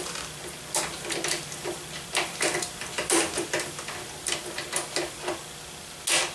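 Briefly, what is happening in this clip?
Socket ratchet clicking in short, irregular runs as the 19 mm rear axle nut of a Honda CT70 is worked loose.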